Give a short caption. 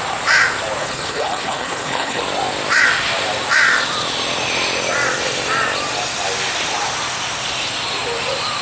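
Crows calling.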